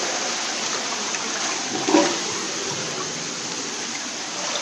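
Floodwater inside a house sloshing as someone wades through it, over a steady hiss of water; one louder slosh about two seconds in.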